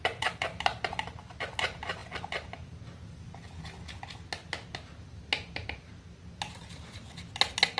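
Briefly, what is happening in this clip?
Metal palette knife scraping and tapping against a plastic paint palette while mixing acrylic paint, in several bursts of rapid clicking strokes with quieter pauses between.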